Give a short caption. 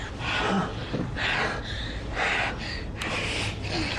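Gasping, heavy breathing.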